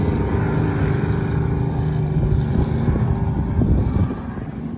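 Off-road race car engines running hard on a dirt track, a loud, steady drone that drops off about four seconds in.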